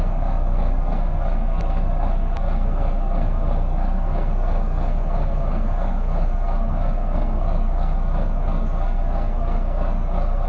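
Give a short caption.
Volvo B9TL double-decker bus's six-cylinder diesel engine idling steadily, heard from the upper deck.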